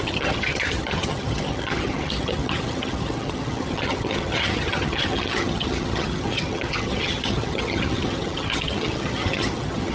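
Light handling noise of ribbon bows and their twist ties being pulled off a cardboard backing card. Faint crinkles and small clicks are scattered throughout.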